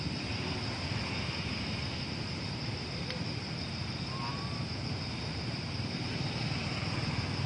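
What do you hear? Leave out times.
Wind noise on the microphone over a steady high-pitched drone.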